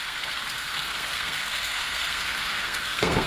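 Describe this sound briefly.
Ribeye steak frying in butter and olive oil in a hot pan: a steady, continuous sizzle.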